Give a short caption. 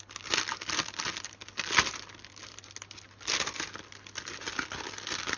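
Clear polypropylene plastic bag crinkling and crackling as it is handled and the paper leaflets inside are slid out.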